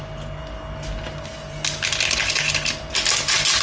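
Hands working cornstarch into soft margarine dough in a stainless-steel bowl: quiet at first, then two short spells of quick crackling, rustling strokes, one about halfway through and one near the end.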